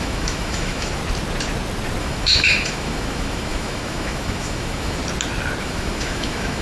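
A dog's claws tick faintly and irregularly on a bare wooden floor as it walks. A short, sharp double sound, high in pitch, stands out about two and a half seconds in.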